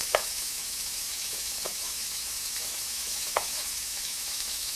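Pork belly sizzling steadily in a frying pan, with four light knife taps on a cutting board, about a second and a half apart, as small citrus fruit is sliced.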